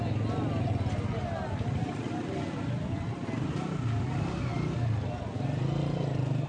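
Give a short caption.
Busy market street: many people's voices over motorcycle and other vehicle engines running.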